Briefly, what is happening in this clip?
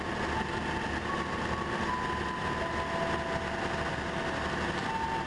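Passenger train passing close by on the station track.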